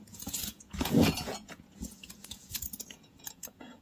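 Large hammered metal necklace links and their small jump rings clicking and clinking faintly as the necklace is handled, with one louder soft handling noise about a second in.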